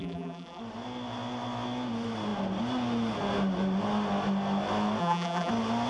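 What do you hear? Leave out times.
Race car engine running at high revs.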